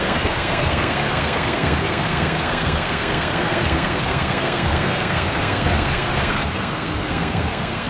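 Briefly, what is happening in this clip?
Water cascading over a rock waterfall.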